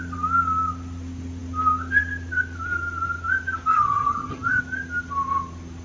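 A man whistling a tune in short phrases of held notes, with a brief pause about a second in, over a faint steady low hum.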